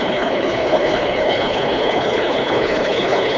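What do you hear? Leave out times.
1/14-scale radio-controlled model trucks running: a steady mechanical din with a faint high whine that drifts slowly in pitch.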